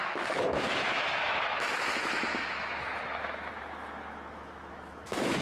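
Automatic small-arms fire: a few shots about half a second in, their noise slowly fading away over the next few seconds, then a fresh rapid burst of shots near the end.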